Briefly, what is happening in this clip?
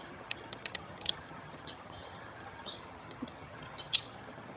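Eating cooked mud crab by hand: scattered sharp clicks, smacks and squeaks from chewing and from picking the shell apart.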